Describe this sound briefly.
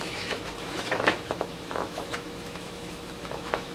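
Glossy pages of a softcover photo book being turned and handled by hand: quiet, scattered paper rustles and flicks.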